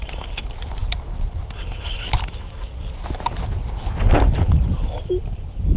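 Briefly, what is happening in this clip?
Wind buffeting the microphone with a steady low rumble, with a few sharp clicks from handling a baitcasting rod and reel.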